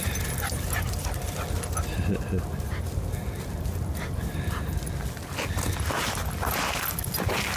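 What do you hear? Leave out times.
Footsteps crunching on a gravel trail among a pack of walking dogs.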